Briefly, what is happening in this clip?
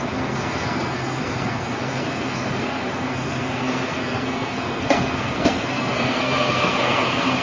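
Taiwan Railways EMU800 electric multiple-unit train rolling slowly past.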